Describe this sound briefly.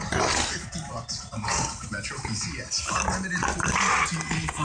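A Labrador–pit bull mix dog growling in several bouts while tugging and guarding a chew bone in play as someone tries to take it.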